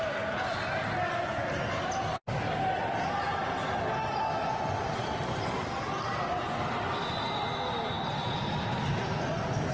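Basketball game in a large echoing gym: basketballs bouncing on the hardwood court amid the voices of players and spectators. The sound drops out for an instant about two seconds in, where the footage is cut.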